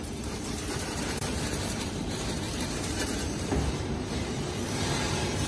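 Small metal parts tipped from a box onto the mesh conveyor of an industrial parts washer, a dense metallic clatter, over the steady noise of the running washer.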